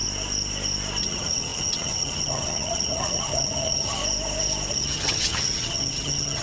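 Crickets chirring steadily in the background, a constant high trill. A few faint clicks come near the end.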